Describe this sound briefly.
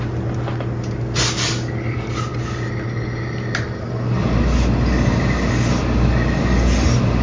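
Hose-fed tailor's steam iron pressing wool suit trousers.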